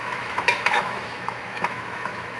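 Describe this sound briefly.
Wooden spoon stirring chunks of camel meat, tomato and chilies in an aluminium pot, with irregular knocks and scrapes against the pot over a steady frying hiss.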